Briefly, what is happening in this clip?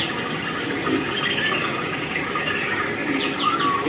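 Steady outdoor background hiss.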